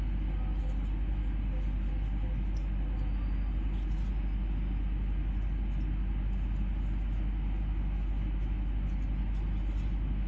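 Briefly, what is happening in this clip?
A steady low hum with a faint even hiss, unchanging throughout, with a few faint high ticks now and then.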